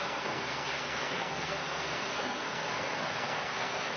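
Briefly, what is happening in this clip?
Dreher S 34/52 SRV plastic granulator (cutting mill) grinding a plastic purge lump, a loud steady grinding rush from its rotor knives chopping the material under heavy load.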